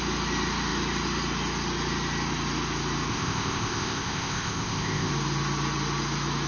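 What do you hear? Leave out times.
Portable band sawmill's air-cooled engine running steadily.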